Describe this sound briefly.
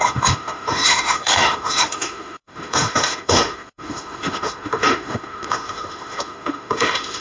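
A utensil stirring instant ramen noodles and their seasoning in a bowl.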